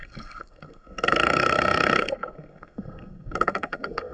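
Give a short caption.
Muffled underwater sound picked up by a submerged camera.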